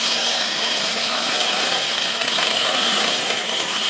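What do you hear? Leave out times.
Twin DLA 32 two-stroke petrol engines of a large-scale RC Transall C-160 model running steadily at low throttle while the model taxis.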